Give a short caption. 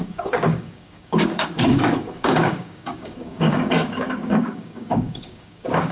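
Irregular plastic clicks, knocks and clunks as a ZUBR shop vacuum's plastic motor head is handled, turned and seated on its tank.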